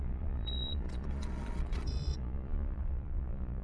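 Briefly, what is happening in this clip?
A steady low rumble inside the submersible.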